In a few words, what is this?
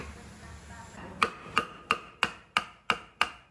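striking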